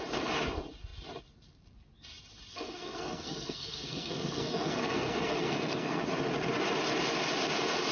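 Small cone fountain firework spraying sparks with a loud rushing hiss: a short burst of hissing, a brief lull, then a steady hiss that builds for several seconds and cuts off suddenly near the end.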